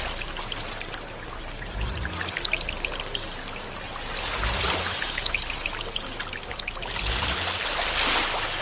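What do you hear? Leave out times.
Electroacoustic montage of processed, looped night-time field recordings.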